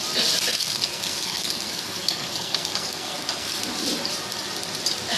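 Egg frying in an oiled pan over a high gas flame: a steady sizzle, with a few sharp clicks scattered through it.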